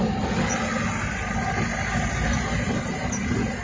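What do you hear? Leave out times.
Dump truck loaded with fill soil, heard from inside its cab while driving: the engine runs steadily under road noise.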